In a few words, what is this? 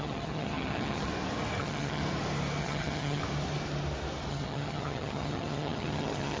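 jet airliner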